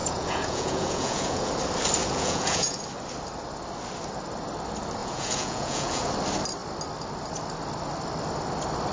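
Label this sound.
insects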